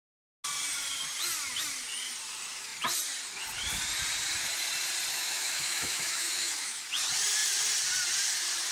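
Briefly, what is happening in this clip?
Corded electric drill spinning a small grinding bit against wood, its motor whine dipping and recovering in pitch as the bit bites into a knot.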